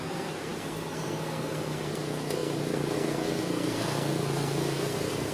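A steady low hum of a running engine, growing somewhat louder about two seconds in.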